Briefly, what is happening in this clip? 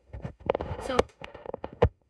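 A boy's voice saying "so" among rubbing noise and sharp clicks from a handheld phone's microphone.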